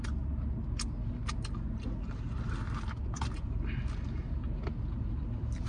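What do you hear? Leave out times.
Steady low rumble of a car cabin with the engine running, under scattered clicks and crunches of someone chewing fried chicken wings.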